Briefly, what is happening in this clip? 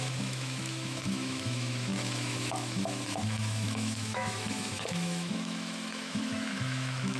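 Diced onion, carrot and celery sizzling in hot oil in an enamelled cast-iron pot, with a wooden spoon scraping and tapping as they are stirred.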